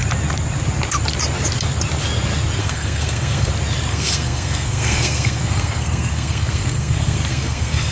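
Outdoor ambience: a steady low hum and a constant high-pitched tone, with a few faint clicks and rustles scattered through it.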